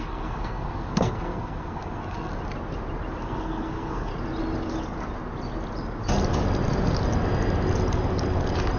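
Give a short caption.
Oranges being cut with a knife and squeezed by hand, juice dripping into a plastic bowl of salmon.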